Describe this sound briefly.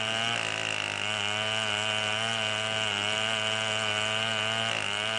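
A 105cc two-stroke chainsaw with a rip chain runs at steady high revs, governed to about 8,500 rpm, while ripping a walnut log in a chainsaw mill. Its pitch wavers a little as the chain bites into the wood.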